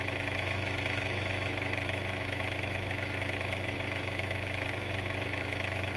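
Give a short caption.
A mixer's motor running steadily, an even hum that does not change.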